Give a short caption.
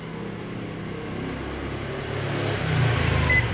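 Ricoh MP4002/5002 copier running.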